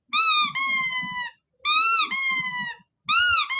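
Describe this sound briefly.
High-pitched animal calls, from a recording.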